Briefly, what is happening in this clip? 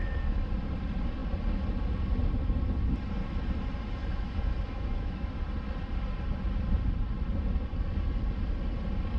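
Wind rushing over the microphone of a hang glider in flight, with a variometer beeping its climb tone in three runs of quick high beeps.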